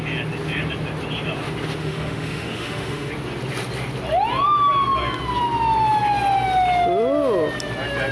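Boat engine running steadily. About four seconds in, a loud siren-like tone rises quickly and then slides slowly down in pitch for several seconds, with a short rise-and-fall near the end.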